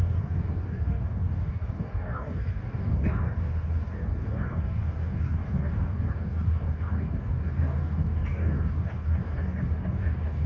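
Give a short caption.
Motorboat running at speed across open water: a steady low engine rumble mixed with rushing water and wind noise.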